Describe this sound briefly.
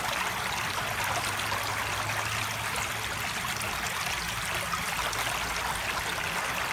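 Shallow stream running over rocks in a small cascade into a pool: a steady, even rush and trickle of water.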